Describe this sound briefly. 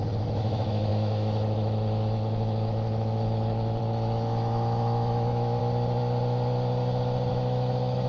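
BMW sport motorcycle engine running at a steady cruising speed on the highway, heard from the rider's seat over wind noise.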